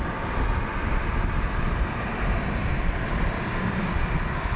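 Airbus A320-214's twin CFM56 turbofan engines on final approach to landing, a steady rushing jet noise, with wind rumbling on the microphone.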